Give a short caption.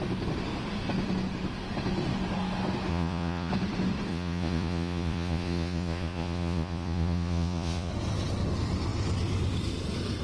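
Freight train of tank cars rolling past: a steady rumble and clatter of steel wheels on rail.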